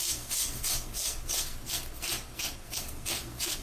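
Leaf Twig safety razor with a Feather blade scraping stubble through shaving lather on the neck: short, quick, faint strokes, about three a second.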